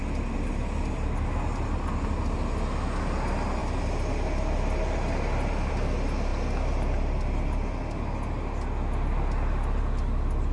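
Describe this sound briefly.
Acura RSX Type-S's 2.0-litre four-cylinder engine idling at a standstill, heard from inside the cabin as a steady low hum, with other cars passing outside.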